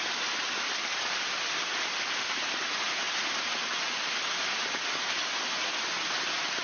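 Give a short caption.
Steady rush of water jetting from an inflow pipe into a shallow concrete tank crowded with catfish, mixed with the splashing of the fish at the surface.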